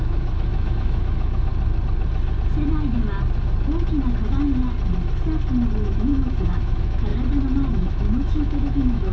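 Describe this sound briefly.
Inside an Isuzu PJ-LV234N1 city bus on the move: the diesel engine and road give a steady low drone.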